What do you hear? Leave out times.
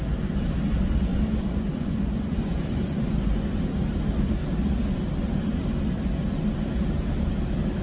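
GO Transit locomotive horn sounding the level-crossing pattern, long, long, short, long, as the train approaches a road crossing. It is heard over the steady rumble of the coach running on the rails.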